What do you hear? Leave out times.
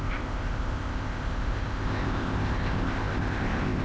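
Steady street traffic noise from cars and buses.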